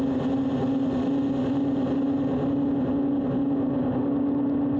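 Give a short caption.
A drone's electric motors and propellers in flight, heard from its own onboard camera: a steady, loud whine whose pitch wavers slightly as the drone banks and speeds up.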